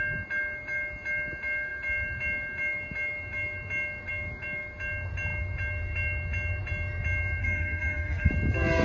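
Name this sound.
train horn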